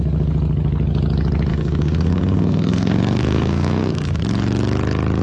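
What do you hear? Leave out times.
Harley-Davidson V-twin motorcycle accelerating away.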